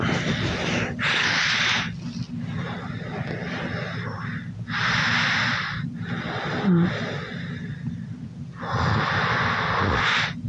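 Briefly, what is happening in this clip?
Heavy, airy breathing.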